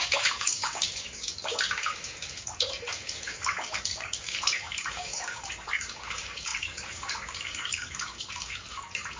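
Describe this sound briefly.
A thin stream of water trickling and splashing into a bathtub.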